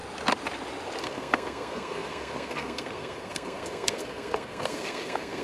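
Seawater washing among shore rocks, a steady rushing, with a few small clicks and taps as gear is handled in a bag.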